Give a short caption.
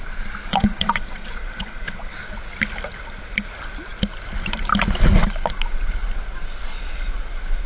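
River water sloshing and slapping against a waterproof action-camera housing held half-submerged at the surface.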